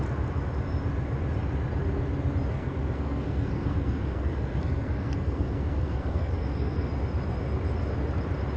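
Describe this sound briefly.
Two Amtrak GE Genesis diesel locomotives hauling a passenger train approach and pass close by, a deep engine and rail rumble that grows louder as they near.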